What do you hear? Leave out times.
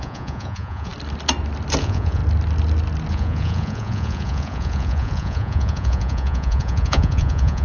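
Mountain-bike drivetrain running on a stand: a chain turns over a spinning Shimano 11–46 eleven-speed cassette under a ZEE rear derailleur, with a steady low whir.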